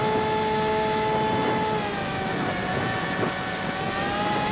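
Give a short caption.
Bixler 3 RC plane's electric pusher motor and propeller whining in flight, heard from an onboard camera with wind rushing over the microphone.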